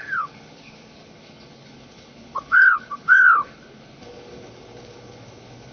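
A whistled call heard twice, about three seconds apart. Each phrase is a short low note followed by two clear notes that rise and fall.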